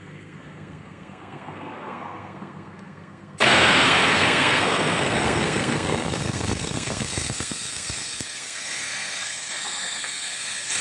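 LPG gas hissing out of an opened copper refrigeration pipe, starting suddenly about three and a half seconds in and running on loud and steady: the gas is flushing trapped oil out of a clogged refrigerator evaporator line.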